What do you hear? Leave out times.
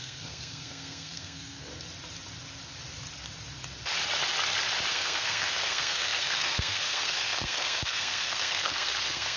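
Hot oil sizzling as potato chips deep-fry in a pan.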